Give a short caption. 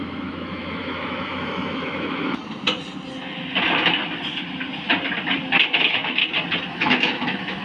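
Tata Hitachi 210 excavator's diesel engine running steadily as it digs in mud.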